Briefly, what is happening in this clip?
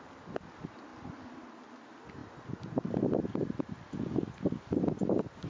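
Irregular rustling and wind buffeting on the microphone of a camera held close to a dog nosing through grass.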